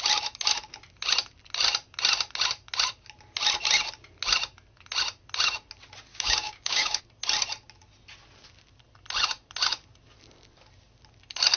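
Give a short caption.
Electric loop pile tufting gun running in short bursts of rapid mechanical clatter, starting and stopping again and again as it is guided along the backing.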